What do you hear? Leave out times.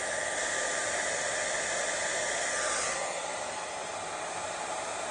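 Hand-held hair dryer blowing steadily on its low setting, pushing wet acrylic paint across a canvas.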